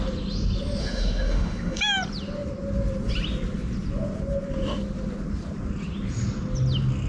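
A tabby cat gives one short chirping meow a little over one and a half seconds in, over faint bird chirps and low street background.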